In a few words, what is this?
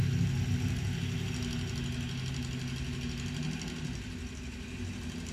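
car engine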